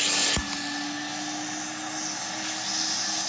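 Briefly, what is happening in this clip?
Carpet extractor's vacuum motor running steadily as its clear upholstery hand tool is drawn across fabric couch cushions, a drone with a faint steady hum.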